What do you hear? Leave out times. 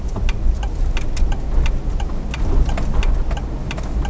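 Car driving, a steady low road and engine rumble from inside the cabin.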